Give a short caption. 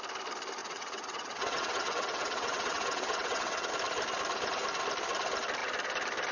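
1904 Panhard et Levassor's 3800cc four-cylinder engine running steadily at a standstill, heard close up in the engine bay. Its loudness steps up and down a few times.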